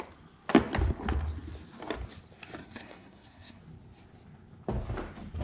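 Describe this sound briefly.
Cardboard packaging, plastic adapter tips and cables being handled and set down on a wooden table.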